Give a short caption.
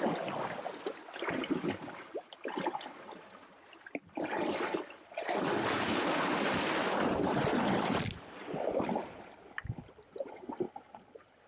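Water splashing and sloshing close to the microphone as African elephants wade and drink around it, in loud bursts with short knocks and clicks between.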